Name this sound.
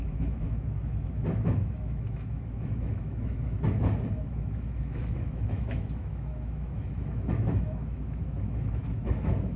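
train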